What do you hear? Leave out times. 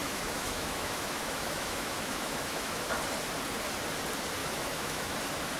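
Steady rain, a dense even hiss with a few faint drop ticks.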